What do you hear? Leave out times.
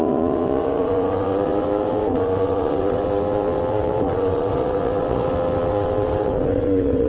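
Aprilia RSV4 1100 Factory's V4 engine at race pace.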